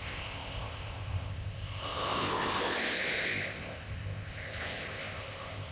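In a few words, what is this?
waves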